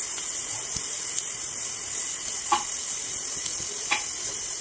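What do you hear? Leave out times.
Gas welding torch flame hissing steadily while aluminum filler rod is melted into an aluminum engine block.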